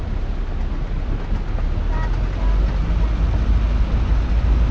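A car driving along a road: a steady low rumble of the moving vehicle and wind, which grows a little louder about two and a half seconds in.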